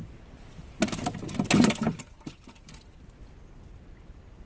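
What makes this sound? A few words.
fishing cast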